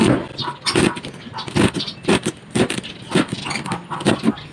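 Kitchen knife chopping leafy greens on a cutting board: a steady series of sharp taps as the blade strikes the board, about two a second.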